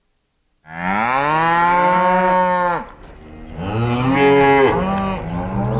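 Moo can (cow-in-a-can toy) giving two moos. The first starts about a second in and slides down in pitch for about two seconds. The second, louder and warbling, comes about four seconds in, with a low droning tone building underneath near the end.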